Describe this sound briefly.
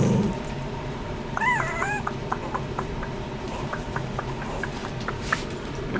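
Three-week-old puppies squabbling at a food bowl.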